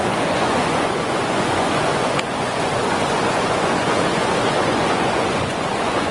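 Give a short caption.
Steady rush of a mountain stream running beside the trail.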